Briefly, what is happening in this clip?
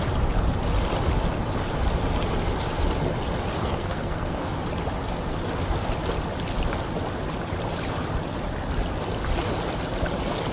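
Lake water lapping.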